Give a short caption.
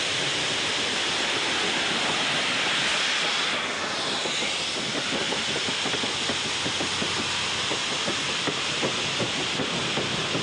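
Steam locomotive and its passenger train passing close by, a loud steady hiss of steam and exhaust.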